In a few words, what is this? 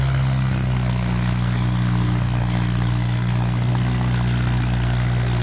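tractor engine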